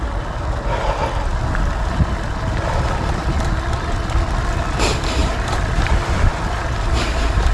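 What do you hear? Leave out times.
Boardman hybrid e-bike riding over a bumpy grass and dirt track, heard from a handlebar-mounted camera: a steady low rumble.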